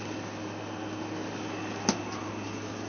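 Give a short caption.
Electric twin window fan running steadily, a low hum under an even whoosh of air. A few faint clicks.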